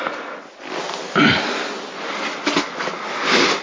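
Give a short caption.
Irregular crunching, rustling and crackling handling noise as someone moves about on slushy ice and handles fishing gear and a plastic bag, with several sharp knocks.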